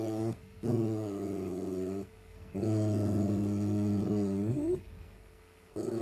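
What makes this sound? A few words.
dog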